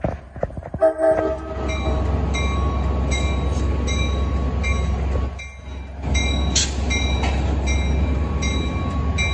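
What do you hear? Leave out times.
Amtrak California bilevel passenger train moving slowly past.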